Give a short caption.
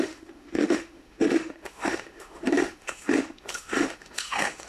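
A slab of matcha-powdered ice being bitten and chewed up close.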